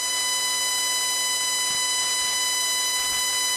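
Electrical line noise from a USB floppy drive leaking into headphone audio: a faint, steady high whine made of several even tones over a thin hiss, with a couple of faint ticks.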